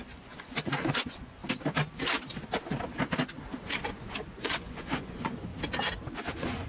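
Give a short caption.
Scattered light knocks and clicks of workpieces being handled and set on a table saw's sliding table.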